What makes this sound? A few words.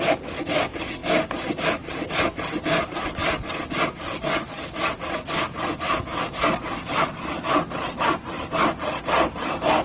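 hand saw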